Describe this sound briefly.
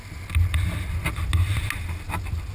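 Wind buffeting a motorcycle-mounted camera's microphone: a steady low rumble.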